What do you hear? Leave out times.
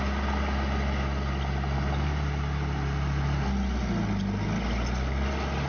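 Diesel engine of heavy earthmoving machinery running steadily.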